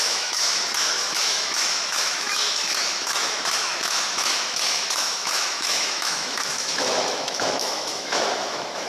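Steady rhythmic hand slaps or claps close by, about two and a half a second, in a loud hall, stopping about six and a half seconds in.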